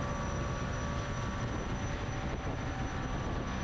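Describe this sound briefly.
Supercharged Rotax engine of a mini jet boat running at steady high speed.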